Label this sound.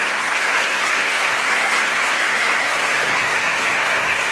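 applause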